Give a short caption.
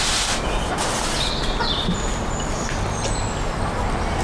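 Light clinks and knocks of metal skewers and forks on plates.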